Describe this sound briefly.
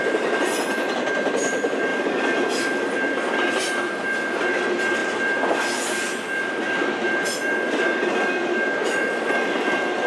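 Double-stack container well cars of a freight train rolling past: steady wheel-on-rail noise with irregular sharp clicks and clanks from the wheels, over one steady high-pitched squeal, likely from wheel flanges.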